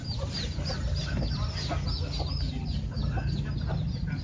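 Chickens peeping and clucking, a steady run of short, high calls several times a second, over a low background rumble.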